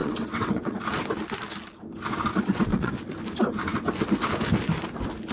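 A dog eating from its food, a faint run of irregular small crunches and clicks.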